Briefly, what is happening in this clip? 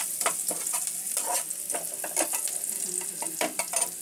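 Sliced onions and cumin sizzling in a little hot oil in a nonstick frying pan, with a steel spoon scraping and clicking against the pan as they are stirred.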